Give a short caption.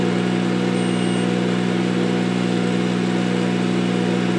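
Ventrac 4520Z compact tractor's diesel engine running steadily at a constant speed, with no load changes.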